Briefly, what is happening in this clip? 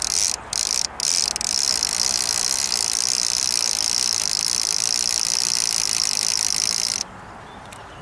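Casting reel's clicker ratcheting in a steady, rapid buzz as line pays out for a suspended bait.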